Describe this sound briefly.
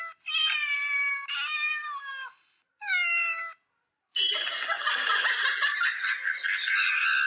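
About six cat meows in a row, each short with a similar falling shape, played as recordings by a cat-translator app on a phone.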